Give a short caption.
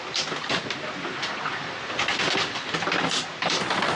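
Irregular knocks, clicks and creaks from the cabin of a Najad 440 sailboat rolling heavily in a quartering sea, as loose things such as a plastic water bottle shift about on the cabin sole.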